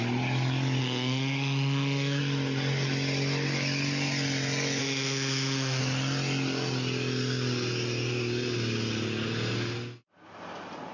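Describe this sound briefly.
Cargo truck's engine running steadily under load as it drives through rushing floodwater.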